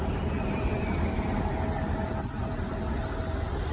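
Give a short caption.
City transit bus driving off.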